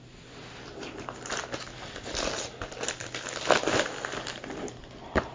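Clear plastic outer wrap of a vinyl LP crinkling in irregular crackles as it is handled and pulled open along its perforated edge. There is a single soft knock near the end.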